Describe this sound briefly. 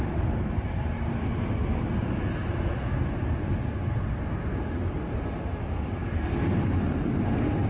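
Boeing 777-200's twin jet engines at takeoff thrust during the takeoff roll.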